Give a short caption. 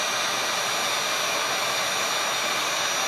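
SEEKONE 1800-watt heat gun running on its low setting: a steady rush of fan and hot air, with a faint thin high whine.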